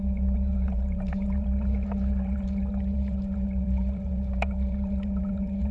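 Small boat's motor running steadily under way while towing, a strong even hum. A short knock about four and a half seconds in.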